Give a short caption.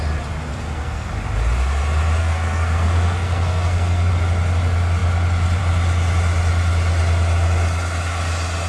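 Crawler bulldozer's diesel engine working under load while pushing soil, a loud steady low drone.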